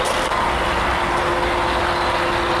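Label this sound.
bicycle frame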